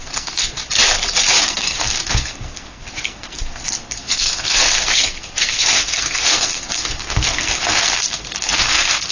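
Foil wrappers of trading card packs crinkling and crumpling in the hands as the packs are opened and handled, in irregular rustling bursts.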